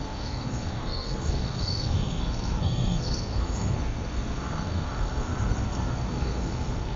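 Steady low background rumble with birds calling: several short, high chirps in the first half and a few fainter, lower notes a little later.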